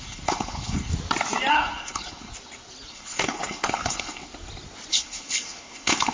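Frontón rally: a hard ball cracking off racket strings and off the wall, about five sharp knocks a second or two apart, the loudest near the end. A short call from a voice comes in between them.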